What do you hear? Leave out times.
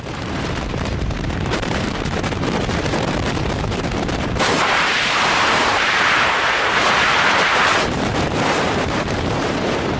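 Freefall wind rushing hard over the camera microphone during a tandem skydive.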